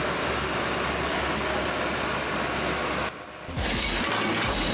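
A steady machine hum for a little over three seconds that cuts off briefly. Then, from about four seconds in, an excavator with a hydraulic concrete pulverizer attachment is working concrete rubble: the machine running over irregular crunching and crackling.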